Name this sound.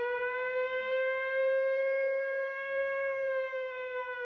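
siren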